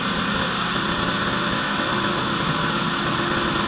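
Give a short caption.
Pressure washer running steadily: an even engine drone with hiss and no let-up.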